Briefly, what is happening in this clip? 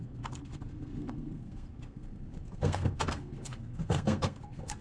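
Hand-lever metal shear cutting sheet steel strip: a series of sharp metallic clicks, snips and clanks as the blade bites and the strip is shifted.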